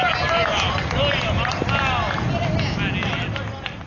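Young players' voices shouting and calling across the ball field, high-pitched and distant, with a few sharp clicks mixed in; the voices fade towards the end.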